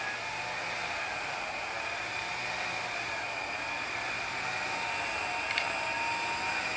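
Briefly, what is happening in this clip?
Distant jet engines of a twin-engine widebody airliner rolling out on the runway after landing: a steady whine with a slowly wavering tone, growing gradually louder. A few faint clicks sound during it.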